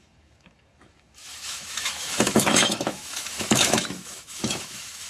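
Black plastic trash bag rustling and crinkling as a hand rummages through it, starting about a second in, with several louder rustles.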